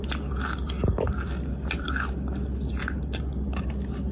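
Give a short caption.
Charcoal being bitten and chewed close to the microphone.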